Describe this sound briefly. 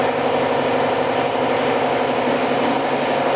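Air compressor running, a steady hum made of several constant tones.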